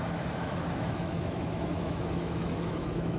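Dodge Durango's engine idling steadily, then a single sharp slam near the end as its hood is shut.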